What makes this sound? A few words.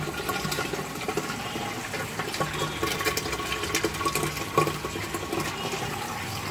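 water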